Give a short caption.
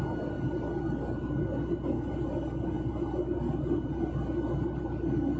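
Steady cabin noise of a Boeing 737-900ER climbing after take-off, heard from a window seat: the even rush of its CFM56-7B engines and airflow, with a faint steady high whine over it.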